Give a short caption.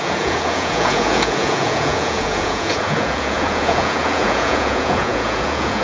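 Steady rush of sea water and wind aboard a sailing catamaran under way.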